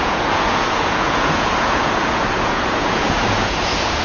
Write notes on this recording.
Trens, cotxes i aigua sota el pont. Trains, cars and water under the bridge. Trenes, coches y agua debajo del puente.